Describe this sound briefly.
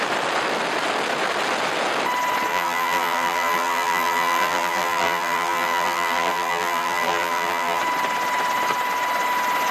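Aircraft noise heard from on board: a steady engine drone with a high whine.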